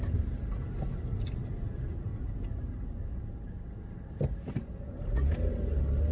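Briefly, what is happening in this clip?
A car driving at low speed, heard from inside the cabin.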